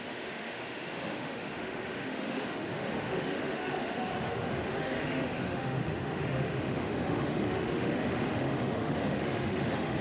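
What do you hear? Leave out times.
Double-stack intermodal container well cars of a freight train rolling past, steel wheels rumbling and clattering on the rails.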